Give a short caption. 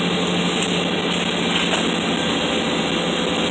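Fishing trawler's engine running steadily: a loud, unchanging mechanical drone with a constant low hum.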